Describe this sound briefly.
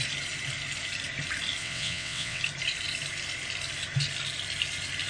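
Bathroom sink faucet running steadily into the basin, with a few small splashes as water is scooped up in the hands and rubbed over the face.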